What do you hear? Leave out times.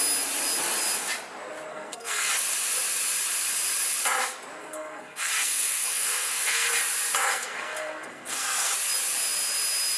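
HTF-3015GAR fiber laser tube cutter cutting a round metal tube: a loud hiss from the cutting head's assist-gas jet.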